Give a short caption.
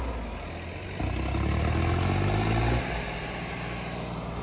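Tractor diesel engine running steadily.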